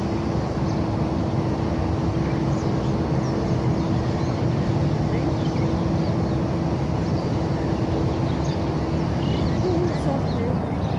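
Outdoor ambience: a steady low rumble with a steady hum that wavers and fades about nine and a half seconds in, and faint bird chirps that become more frequent near the end.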